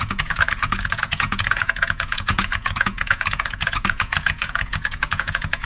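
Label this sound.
keyboard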